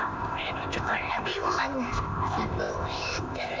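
Young children's voices chattering and calling out, with no clear words, over a steady low outdoor background noise.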